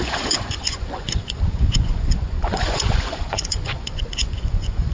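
A hooked fish thrashing and splashing at the water surface beside the boat as it is brought to the landing net, in short irregular splashes, over a low rumble of wind on the microphone.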